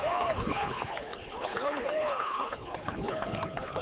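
A few men shouting and cheering together as a goal goes in, with loud overlapping calls that rise and fall.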